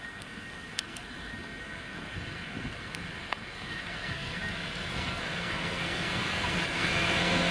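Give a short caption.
Class 66 diesel freight train passing close by: the locomotive's engine running and a long rake of box wagons rolling over the rails, with rhythmic wheel clatter and steady tones.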